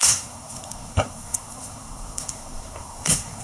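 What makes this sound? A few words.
plastic toy pieces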